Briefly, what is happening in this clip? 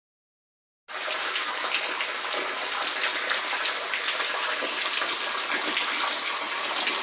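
Rain water falling from the lip of a rock shelter overhang and rain in the woods.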